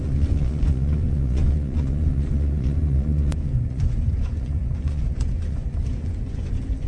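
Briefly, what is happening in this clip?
Steady low rumble of a pickup truck driving on a snowy road, heard from inside the cab.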